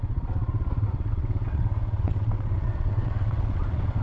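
Motorcycle engine running steadily under way, a low, rapid throb.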